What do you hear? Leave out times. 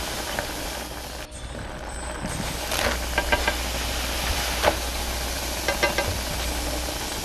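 Stir-frying in a carbon-steel wok over a high-flame gas wok burner: a steady hiss of burner and sizzling food, with the metal ladle clanking and scraping against the wok at irregular moments.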